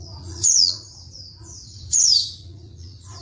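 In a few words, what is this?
white-eye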